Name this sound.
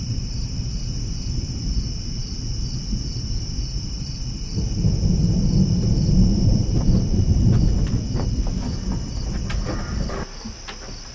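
thunder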